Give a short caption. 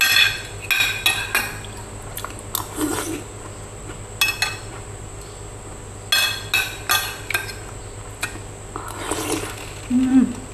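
Eating at a plate: a metal spoon and fork clink and scrape against a ceramic plate in scattered single taps.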